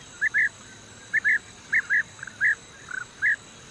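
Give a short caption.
Bee-eaters calling.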